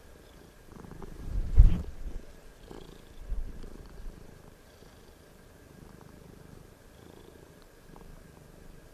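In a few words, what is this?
cat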